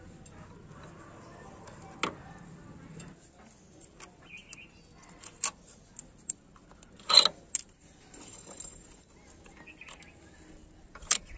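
Loose metal engine parts clinking and clicking as the clutch assembly and small gear parts are slid off the shafts of a Hero Honda Passion Pro's open crankcase. Scattered sharp clinks, the loudest about seven seconds in and a quick run of them near the end.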